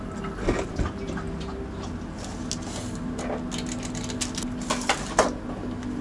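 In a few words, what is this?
water tap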